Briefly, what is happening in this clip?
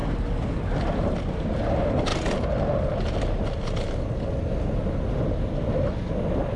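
Steady low wind rumble on the microphone and road noise from riding a bicycle.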